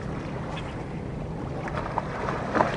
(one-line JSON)
{"title": "beach near Sasino, medium waves", "date": "2011-08-14 12:41:00", "latitude": "54.80", "longitude": "17.74", "timezone": "Europe/Warsaw"}